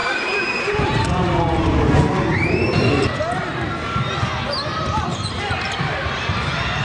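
Live basketball game sound on a hardwood court: a ball dribbled, short high sneaker squeaks and a murmur of crowd and player voices.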